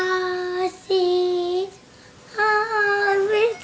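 A young boy singing unaccompanied: three long held notes of about a second each, the last a little higher and wavering at its end.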